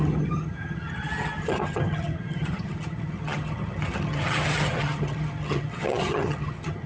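Plastic wrapping rustling and crinkling as a rifle scope is unpacked from its box, with the loudest crinkles about six seconds in, over a steady low engine-like hum.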